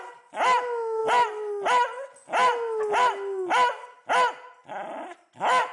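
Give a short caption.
Pembroke Welsh corgi barking.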